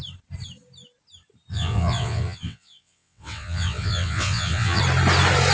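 A low rumble that cuts out and back in twice before holding steady, with a bird's short falling chirps repeated two or three times a second over it.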